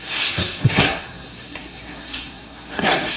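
A kitchen door being opened and shut: a knock about half a second in, a heavier thump just after it, and another knock around three seconds in.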